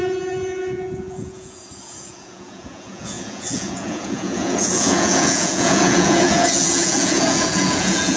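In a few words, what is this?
freight train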